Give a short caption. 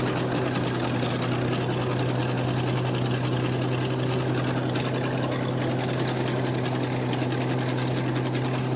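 A vehicle engine running steadily at one speed, close to the microphone.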